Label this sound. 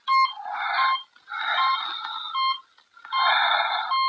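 patient monitor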